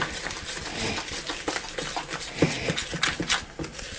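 Spoon stirring and scraping wet ginger nut biscuit crumbs, bound with melted butter and sugar, around a plastic mixing bowl: an irregular run of short scrapes and soft knocks.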